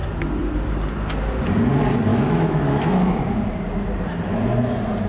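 A car engine running, a steady low rumble whose pitch wavers slightly and grows a little stronger partway through, with voices in the background.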